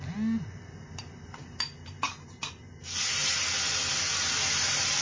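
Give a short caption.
A few clicks of a spoon against a wok over faint frying.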